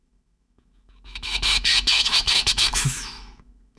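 A short burst of crackling, hissing noise broken by rapid clicks, starting about a second in and fading out about two seconds later.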